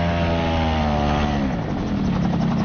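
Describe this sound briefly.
Small gyrocopter's engine and pusher propeller running as it taxis. The engine note rises and falls several times.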